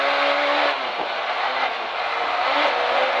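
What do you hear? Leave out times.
Ford Escort Mk2 rally car's engine pulling hard under full throttle, heard from inside the cabin as the car accelerates down a straight.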